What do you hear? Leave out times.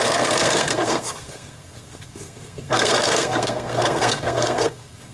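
Pfaff electric sewing machine stitching a binding strip along the edge of a quilt.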